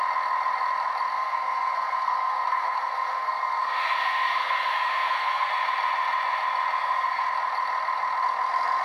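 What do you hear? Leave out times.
Diesel multiple unit engine sound from a model Class 170's DCC sound decoder, played through small speakers.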